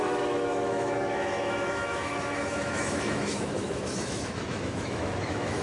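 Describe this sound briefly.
Diesel freight locomotives approaching and passing, their rumble and a steady whine growing louder.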